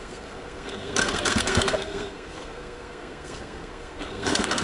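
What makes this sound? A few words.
sewing machine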